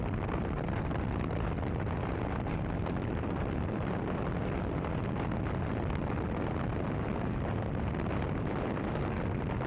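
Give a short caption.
Loud, steady wind rush on a bike-mounted microphone, with the Triumph Bonneville's parallel-twin engine running underneath at an even cruising speed. No gear changes or changes in pace stand out.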